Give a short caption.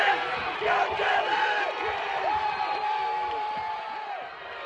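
Football crowd in the stands cheering and yelling during a long kickoff return, many voices shouting over one another.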